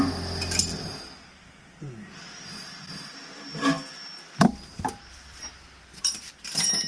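A steady mechanical hum cuts off about half a second in. Then comes a series of separate sharp clinks and knocks: a steel adjustable wrench against the porcelain toilet and the concrete floor.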